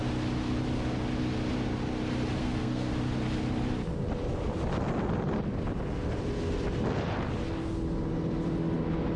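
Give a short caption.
Outboard motor of a small aluminium boat running at speed, with water rushing past the hull and wind buffeting the microphone.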